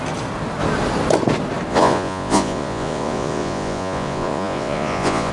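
Tennis ball struck by rackets during a rally on a grass court: a few sharp hits, three close together about a second in, another a little later and one more near the end, over a hushed crowd.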